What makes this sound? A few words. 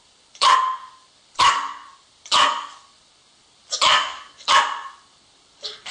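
puppy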